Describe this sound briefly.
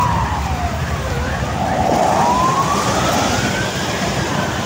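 Distant ambulance siren in a slow wail.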